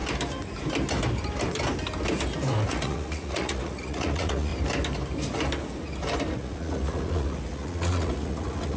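Amusement-ride machinery running while riding in the car: a steady low rumble with frequent irregular clicks and clanks, several a second.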